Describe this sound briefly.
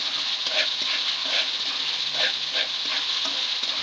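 Chicken in masala sizzling in a metal pan while a spatula stirs and scrapes it, with occasional sharp clinks of the spatula against the pan. This is the bhuna stage: the masala frying down, with spoonfuls of water added so it does not stick to the bottom.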